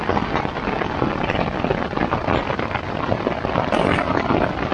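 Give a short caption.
Rain hitting the fabric of a Jack Wolfskin Exolite one-person tent, heard from inside: a dense hiss of drops with many sharper single hits scattered through it.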